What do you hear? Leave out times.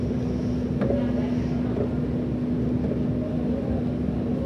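A steady machine hum with one constant low tone over a rumbling undertone, with a couple of faint knocks from parts being handled.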